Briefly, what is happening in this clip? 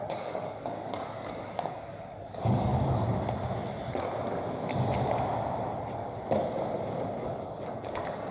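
Ice skates scraping and gliding on rink ice, with hockey sticks and pucks clacking now and then.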